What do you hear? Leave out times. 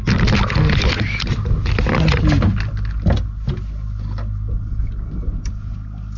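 Spinning reel being wound in against a fish on a bent rod, with scattered sharp clicks, over a steady low hum.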